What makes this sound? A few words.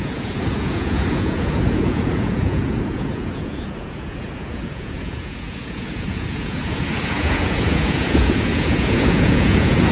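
waves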